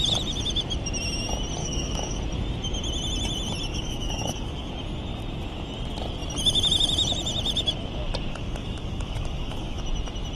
United States Minor Outlying Islands - Laysan albatross soundscape ...
Laysan albatross soundscape ... Sand Island ... Midway Atoll ... recorded in the lee of the Battle of Midway National Monument ... open lavalier mics either side of a furry covered table tennis bat used as a baffle ... laysan calls and bill rattling ... very ... very windy ... some windblast and island traffic noise ...
19 March 2012, 16:10